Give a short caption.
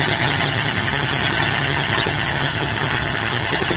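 Small diesel tractor engines running hard under load to drag a log trailer out of mud, a steady fast-pulsing engine beat.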